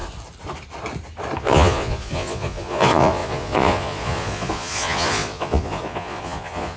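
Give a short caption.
A Labrador puppy pushing and pawing an egg carton across a wooden floor: irregular knocks and scrapes of the carton and paws on the floorboards.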